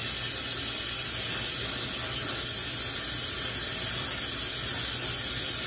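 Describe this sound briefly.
Lampworking bench torch burning steadily, its flame giving a constant loud hiss.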